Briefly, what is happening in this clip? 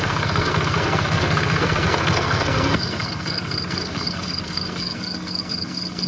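A car engine idling with an even pulse.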